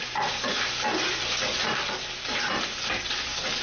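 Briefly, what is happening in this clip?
Cubed pancetta frying in a sauté pan, sizzling and popping as it starts to crisp, while a spatula stirs and scrapes it around the pan.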